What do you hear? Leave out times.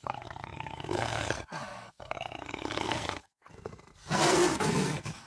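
Jaguar roaring again and again in a long string of calls, broken several times by brief complete silences where separate recordings are joined.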